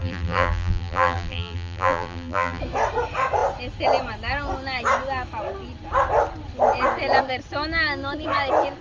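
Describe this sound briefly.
Women talking in Spanish with short pauses, over a steady low rumble.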